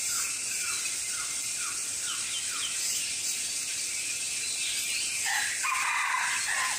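A red junglefowl rooster crows once, a little after five seconds in, a single call of about a second and a half.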